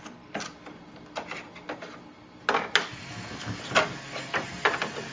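Short plastic clicks and knocks as ink cartridges are pressed in to unlatch and pulled out of an HP OfficeJet Pro 9135e printer's cartridge carriage. A low steady hum from the printer joins about halfway through.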